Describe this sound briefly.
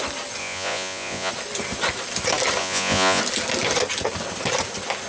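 Hoofbeats of an Oldenburg gelding cantering on arena sand, scattered soft ticks.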